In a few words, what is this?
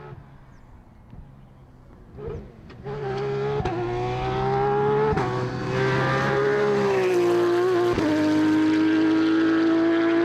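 race car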